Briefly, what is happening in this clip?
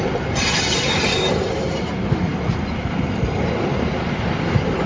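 Passenger train coaches rolling past at close range: a steady rumble and clatter of steel wheels on the rails.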